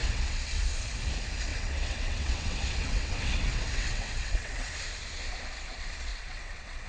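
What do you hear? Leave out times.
Wind rumbling on the microphone of a kiteboarder's action camera, over the hiss of the board planing across choppy water.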